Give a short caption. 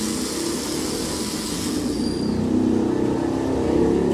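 Tattoo machine running steadily with a continuous high, hissing whir.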